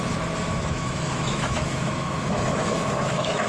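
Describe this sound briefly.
Tracked hydraulic excavator's diesel engine running steadily under a constant whine while the machine pulls down a brick wall. Bursts of brick and rubble crashing down come several times.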